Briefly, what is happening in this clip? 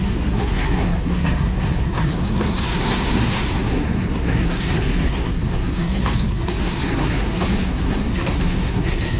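Freight train of covered hopper cars rolling past at a grade crossing: a loud, steady rumble and clatter of steel wheels on the rails.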